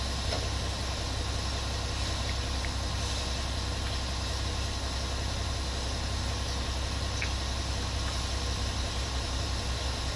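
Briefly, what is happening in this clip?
Scania P410 XT truck's 13-litre six-cylinder diesel engine idling steadily with a loud low hum.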